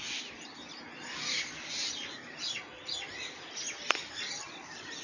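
A flock of common mynas chirping and chattering, with many short, quick calls overlapping throughout. A single sharp click comes about two-thirds of the way through.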